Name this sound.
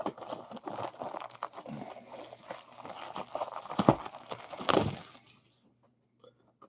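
plastic wrapping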